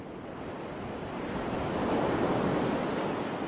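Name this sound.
ocean waves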